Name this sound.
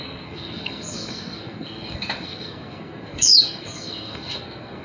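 white-eye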